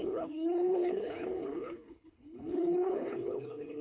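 A pack of spotted hyenas calling over one another in a fight with a lion over a kill: many overlapping, loud cries and growls that rise and fall in pitch, dropping away briefly about two seconds in.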